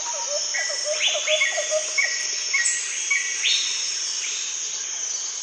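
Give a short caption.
Tropical forest ambience of many birds calling over a steady high insect drone: sharp downward-swept calls, quick runs of chirps and a fast pulsing trill.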